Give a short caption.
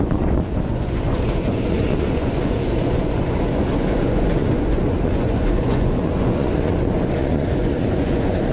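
Outdoor air-conditioning condensing unit running, its fan and compressor giving a loud, steady rush of air over a low hum, with refrigerant gauges connected while the system settles.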